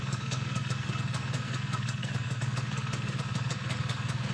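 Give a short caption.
Yamaha F1ZR's 110 cc two-stroke single-cylinder engine idling steadily, with a fast, even rhythm of firing pulses.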